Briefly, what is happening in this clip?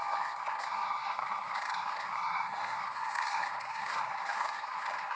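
A large flock of sandhill cranes calling together: a dense, steady chorus of many overlapping bugling calls.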